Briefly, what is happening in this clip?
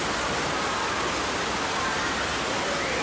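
Steady rush of water echoing through an indoor water park hall.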